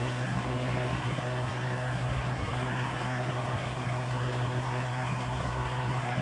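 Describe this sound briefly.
Deutz-Fahr TopLiner combine harvester running steadily while harvesting oilseed rape: a constant low engine drone with the dense rushing clatter of its cutting and threshing machinery over it.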